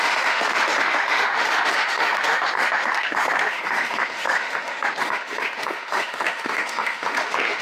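Audience applauding: dense clapping from many hands that thins out toward the end.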